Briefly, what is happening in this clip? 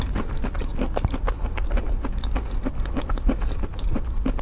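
Wet chalk being bitten and chewed right at a lavalier microphone: a continuous stream of moist crunching and crackling.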